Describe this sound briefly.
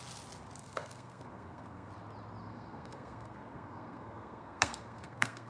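Handling noises.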